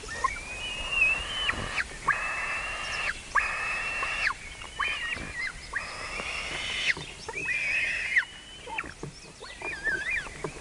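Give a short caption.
White-tailed eagle chicks giving high, thin begging calls while being fed.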